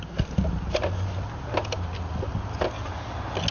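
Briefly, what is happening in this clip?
Hard plastic toy truck and trailer parts clicking and knocking as the trailer is unhitched: a string of sharp clicks.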